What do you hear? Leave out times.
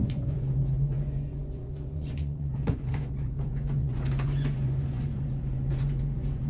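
Steady low hum inside a narrow-gauge diesel train's passenger coach, with a few sharp clicks and knocks scattered through it.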